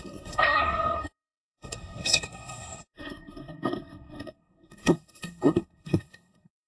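A cat meows once, about half a second in, the loudest sound here. Then come short clinks and taps of glassware on a china plate and a clear cup, as a sugared glass rim is pressed on a plate and strawberries drop into a cup.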